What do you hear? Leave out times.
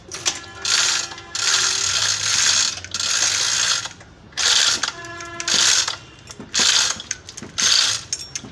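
Hand chain hoist lowering a hung engine.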